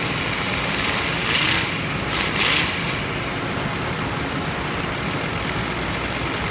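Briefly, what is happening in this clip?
Small model five-cylinder radial engine running steadily with a hissing, rattling noise.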